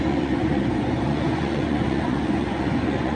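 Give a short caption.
Steady drone of airport apron machinery around a parked airliner, with a constant humming tone under it.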